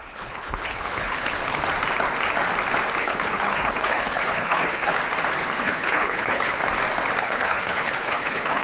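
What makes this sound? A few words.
audience applause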